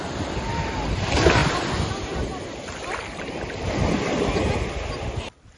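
Small waves washing up onto a sandy beach, with wind buffeting the microphone. The sound cuts off suddenly about five and a half seconds in.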